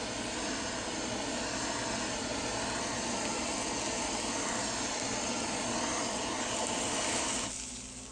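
Handheld kitchen blowtorch flame running with a steady hiss while it browns a cheese topping. It cuts off suddenly about a second before the end.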